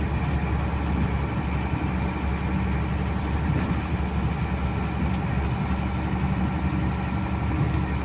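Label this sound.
truck engine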